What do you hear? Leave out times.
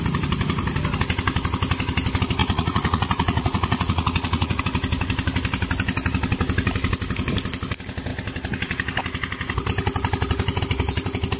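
A small engine running steadily at an even idle, with a fast, regular pulse.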